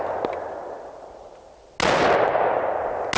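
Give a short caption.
AR-15 rifle fired semi-automatically.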